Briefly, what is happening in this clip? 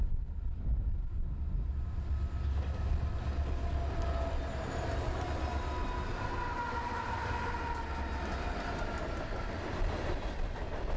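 Covered hopper cars of a long freight train rolling past: a steady rumble and clatter of wheels on rail.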